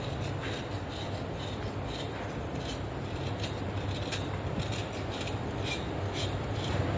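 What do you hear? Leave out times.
Knife blade scraping shavings off a block of jaggery, a run of short, irregular scrapes over a steady low hum.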